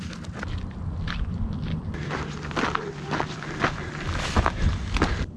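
Footsteps of a hiker on a rocky, gravelly dirt trail: a string of uneven steps with crunching and scuffing, over a steady low rumble.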